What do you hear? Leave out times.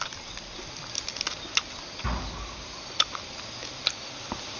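Someone eating roasted quail: chewing and crunching on the meat and bones and tearing it apart by hand, heard as scattered short sharp clicks over a steady background hiss.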